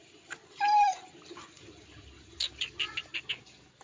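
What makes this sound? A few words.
dog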